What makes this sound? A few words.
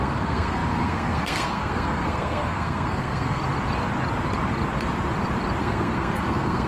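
baseball pitch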